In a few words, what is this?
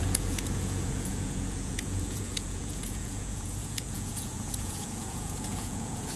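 rumble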